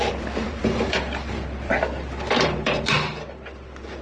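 Metal snowblower gearbox parts (bearing housing, shaft and gear) clinking and knocking as they are handled by hand: a series of irregular sharp clicks, loudest about three seconds in.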